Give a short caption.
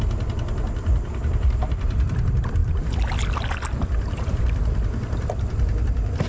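Gusting wind buffeting the microphone, a loud wavering low rumble.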